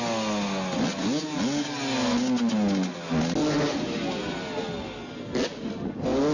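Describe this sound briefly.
Motocross bike engines being revved again and again, the pitch climbing and falling back with each throttle blip, several engines overlapping.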